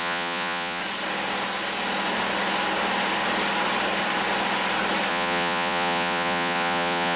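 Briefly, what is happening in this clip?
Dry blast cabinet and its air equipment running: a steady, loud rush of air with a steady hum underneath.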